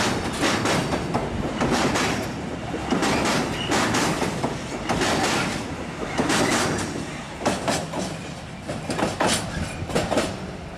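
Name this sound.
freight train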